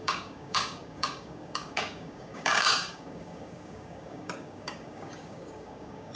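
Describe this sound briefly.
Knife cutting through a soft cake.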